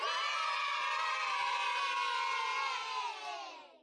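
A group of children shouting and cheering together in one long held shout that slowly drops in pitch and fades out near the end.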